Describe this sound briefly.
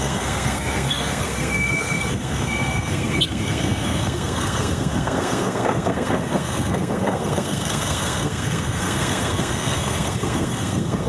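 Steady road and engine noise of a vehicle moving through traffic.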